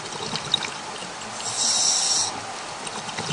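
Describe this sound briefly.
Scuba diver breathing underwater through a regulator.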